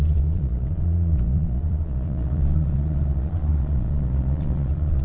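High-output 6.7 L Cummins turbo diesel in a 2019 Ram 3500 dually pickup under hard acceleration, running steadily loud with a deep, even engine note.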